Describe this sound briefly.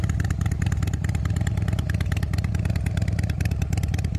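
2014 Harley-Davidson CVO Breakout's Twin Cam 110 V-twin, fitted with an aftermarket exhaust, idling steadily with an even, deep pulse.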